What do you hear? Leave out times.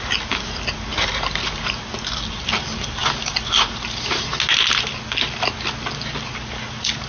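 Close-up eating of KFC Extra Crispy fried chicken.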